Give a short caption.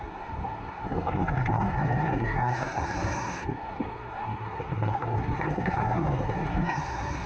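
Scuba diver breathing through a regulator underwater.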